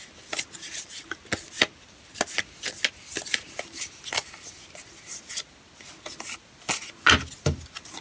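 Sailor Moon Monopoly cards being handled and sorted by hand: a run of short rubs and flicks as the cards slide over one another, with one louder tap near the end.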